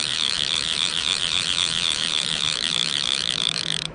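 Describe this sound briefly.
Fly reel's click-and-pawl check ratcheting in a fast, steady buzz as line runs through it while a hooked fish is played.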